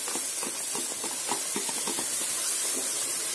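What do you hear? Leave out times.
Crushed tomato hitting hot oil and fried onions in a metal pot.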